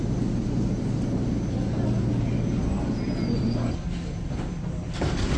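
Toronto subway train at a station platform, a steady low hum and rumble that drops away about three and a half seconds in. A single sharp knock comes near the end.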